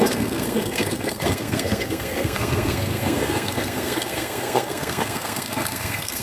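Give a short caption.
Small motorcycle engine running steadily at low speed, heard from the rider's own machine while it rolls through a narrow street.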